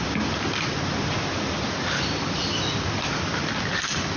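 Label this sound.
airsoft pistol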